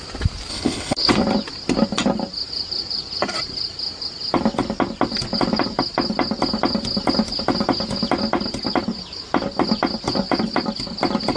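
Machete blade being sharpened on a stone with quick back-and-forth strokes: a few at first, then a steady run of about three strokes a second. Insects trill steadily behind.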